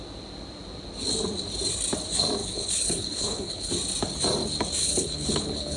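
Small hobby servos of a 3D-printed, Arduino-controlled walking spider robot buzzing in repeated bursts as its legs step, starting about a second in. Its feet tick lightly on the wooden floor.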